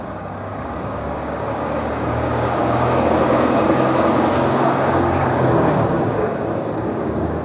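A heavy road vehicle passing close by: its engine hum and tyre noise swell over about three seconds, stay loud for a few seconds, then fade away.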